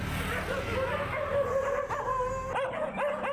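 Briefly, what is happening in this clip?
Dogs barking and yipping without a break, many short calls in quick succession.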